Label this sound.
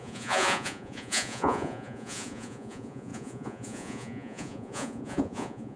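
masking tape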